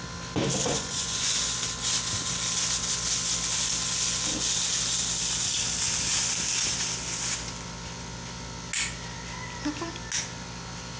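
Small plastic bag crinkling for several seconds as a bottle pourer spout is unwrapped, followed by two sharp clicks near the end as the spout is handled.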